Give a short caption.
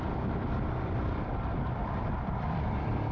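Royal Enfield Himalayan's 411 cc single-cylinder engine running under way at a slow, steady pace, its note shifting up and down a few times with the throttle.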